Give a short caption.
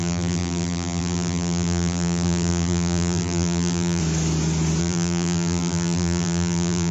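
Rotary carpet cleaning machine running on carpet, its motor giving a loud, steady hum with a low pitch.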